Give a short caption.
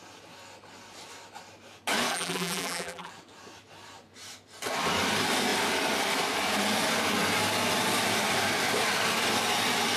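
Small electric motors and gearing of a homemade radio-controlled puppet whirring as it drives and turns. The whirring runs in long stretches that stop and restart several times.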